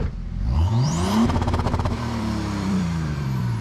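BMW 535d's Stage 2 tuned twin-turbo diesel straight-six revved hard at standstill. The revs climb steeply for about a second, bounce off the rev limiter in a rapid stutter for about a second, then fall away slowly, with a high whistle fading down near the end.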